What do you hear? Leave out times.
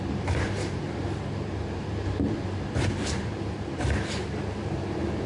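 Kitchen knife cutting through raw peeled potatoes on a plastic cutting board, the blade knocking on the board about half a dozen times at uneven intervals, over a steady low hum.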